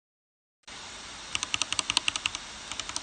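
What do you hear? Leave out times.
Mechanical keyboard being typed on.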